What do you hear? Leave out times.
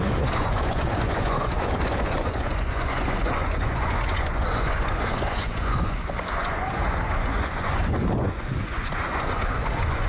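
Mountain bike descending a dirt trail at speed: steady wind rushing over the microphone and tyres rolling on dirt, with frequent knocks and clatter from the bike over bumps.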